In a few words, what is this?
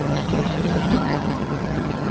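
combine harvester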